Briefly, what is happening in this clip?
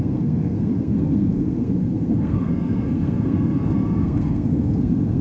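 Steady jet engine and airflow rumble heard inside the cabin of a jet airliner on approach, with the wing flaps extended.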